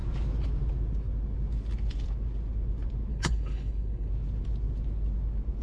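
Steady low rumble of a road vehicle under way, engine and tyres heard from on board, with a single sharp click or knock about three and a half seconds in.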